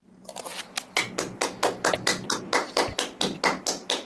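Hands clapping at a steady pace, about five claps a second, soft at first and louder from about a second in.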